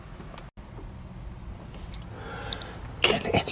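Close-miked chewing of grilled chicken, with soft mouth clicks. The sound cuts out for an instant about half a second in. Louder mouth and breath noises come in near the end.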